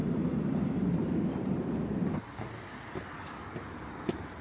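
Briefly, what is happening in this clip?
Outdoor city ambience.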